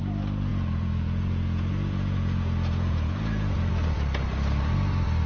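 Can-Am Maverick X3 side-by-side's turbocharged three-cylinder engine running steadily, its pitch dipping and rising about halfway through.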